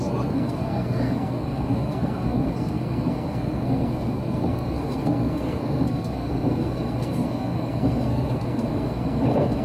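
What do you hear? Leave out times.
Odakyu limited express train running at speed, heard from inside the passenger cabin.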